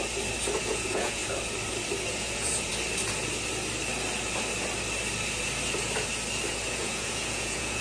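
Shower running: a steady hiss of water spray, with a faint steady high tone under it and a couple of light knocks.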